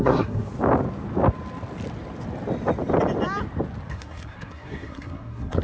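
Wind buffeting the microphone in a steady low rumble, with a few short, high-pitched voice sounds from a young child, one about three seconds in.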